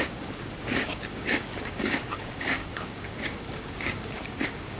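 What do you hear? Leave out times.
Close-miked chewing and crunching of crisp cookie and chocolate candy pieces.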